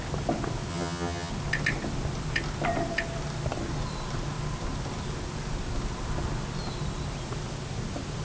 Richards Ave, Santa Fe, NM, USA - Two Flags Flapping on Poles
Two Flags in the wind atop Poles at the entrance of Santa Fe Community College. The ropes bang against the poles. Recorded with Zoom H4 and two Electro-Voice 635A/B Dynamic Omni-Directional mics.